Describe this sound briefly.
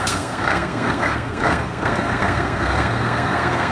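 Scania V8 truck engine running.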